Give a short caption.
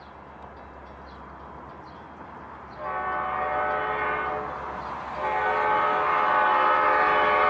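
Diesel commuter locomotive's air horn sounding two long blasts.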